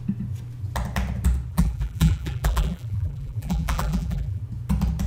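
Typing on a computer keyboard: a run of irregular keystroke clicks as a web address is entered, with brief pauses between bursts of keys.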